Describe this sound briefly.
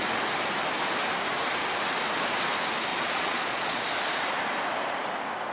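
Coupled H5 series Hayabusa and E6 series Komachi Shinkansen running through a station at high speed.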